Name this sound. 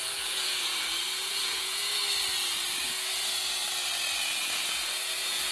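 angle grinder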